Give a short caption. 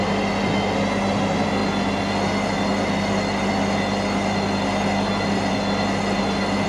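Candy washing machine drum spinning up into a 1400 rpm spin cycle.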